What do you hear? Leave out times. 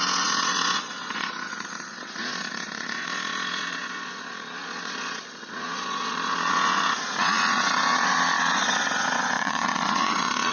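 Small two-stroke engine of a homemade RC buggy, a 49cc pocket-bike engine, revving up and down repeatedly as the buggy is driven.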